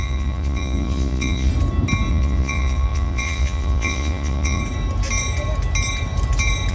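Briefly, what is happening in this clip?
Freight train led by EMD SD40-2F diesel locomotives approaching and passing close by, the engine rumble and wheel noise growing steadily louder.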